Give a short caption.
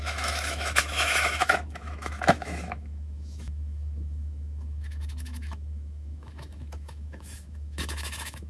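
Hands handling a plastic toy lunch box and a paper insert card, making scratchy rustling with a few sharp clicks. It comes in three bursts.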